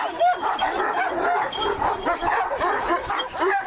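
Kangal dogs barking at each other in a rapid, unbroken string of barks, the calls overlapping several times a second.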